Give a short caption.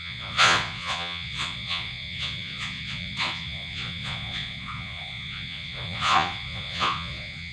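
Steady, high insect chirring at two fixed pitches.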